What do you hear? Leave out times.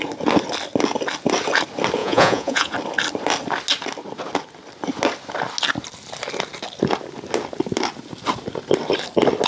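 Mouth crunching and chewing crispy deep-fried pork belly, a dense run of sharp crackles from the crisp skin with wet chewing between bites.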